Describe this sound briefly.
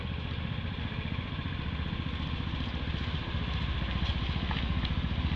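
A small engine running steadily, a fast, even low pulsing that grows slightly louder.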